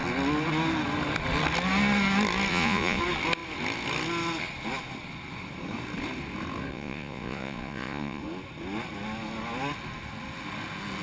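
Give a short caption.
TM Racing MX 144 two-stroke motocross engine at race pace, its pitch rising and falling again and again as it revs up and drops through the gears.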